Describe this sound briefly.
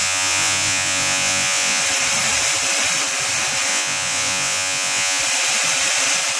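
Angle grinder cutting through steel bar grating: a steady motor whine under the loud hiss of the wheel on the steel, held without a break.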